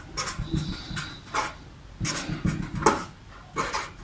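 Pen writing on paper: a series of short, faint strokes as letters are written out.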